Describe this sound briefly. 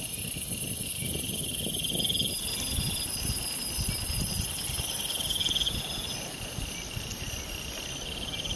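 Night insects chirping.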